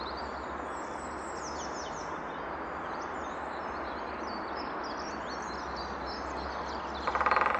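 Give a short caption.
Many small birds chirping and singing over a steady background hiss.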